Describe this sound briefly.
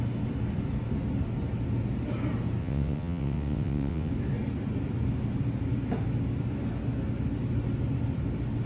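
Steady low hum inside a CTrain light-rail car standing at a station platform, from the car's onboard equipment running, with a few faint clicks.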